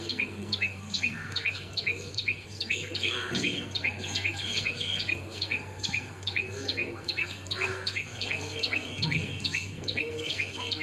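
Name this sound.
animal call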